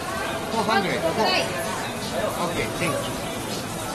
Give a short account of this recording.
a stall selling takoyaki - grilled octopus. cooks taking orders, customers talking, sizzle of frying pans.